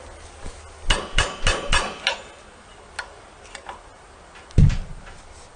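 Metal wrench clinking and clicking against the brass regulator nut and cylinder valve, a run of sharp taps about three a second, while the leaking regulator-to-cylinder connection is being tightened. A single heavier thump about four and a half seconds in.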